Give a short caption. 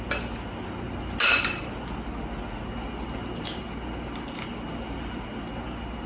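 A utensil clinking against a food container while scooping baked macaroni.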